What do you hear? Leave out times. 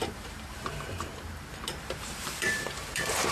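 Tools and metal parts being handled in a workshop: scattered clicks and knocks.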